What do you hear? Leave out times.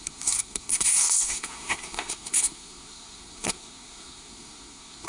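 A cat's claws scratching and scraping at a wooden door in short bursts, with a few sharp clicks in between.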